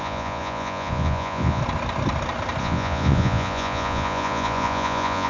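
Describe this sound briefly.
Renault T460 tractor unit's 460 hp Euro 6 diesel idling steadily with a fast, even diesel clatter.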